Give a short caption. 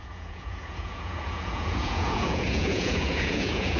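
A Class 175 diesel multiple unit approaches and passes close by, its engines and wheels on the rails growing louder.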